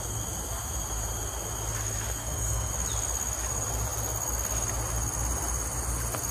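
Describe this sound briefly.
Steady insect chorus: an even high-pitched shrill with a fainter, higher tone above it, over a low rumble.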